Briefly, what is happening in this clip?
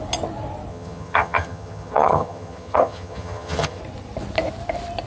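Earthenware plates and a metal spoon clinking and knocking.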